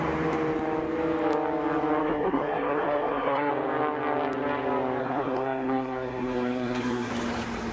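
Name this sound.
propeller aircraft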